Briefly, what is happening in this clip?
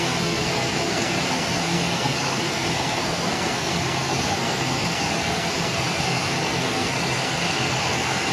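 Steady rushing of a swollen, muddy river in flood, with the drone of a twin-turboprop airliner's engines and propellers as it slows on the runway and taxis.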